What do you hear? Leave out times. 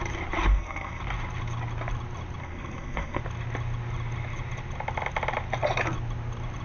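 Light handling noise from a sheathed Bowie knife being turned over in the hand: soft rubbing of the leather sheath and strap, with a few small clicks and knocks spread through, over a steady low hum.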